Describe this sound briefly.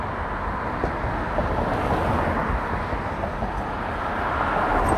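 Steady road and traffic noise from a car driving in city traffic, tyres and engines running.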